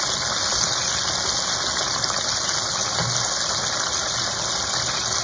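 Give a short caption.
Breaded chicken pieces deep-frying in hot oil: a steady bubbling sizzle, with two sharp clicks a little past the two-thirds mark.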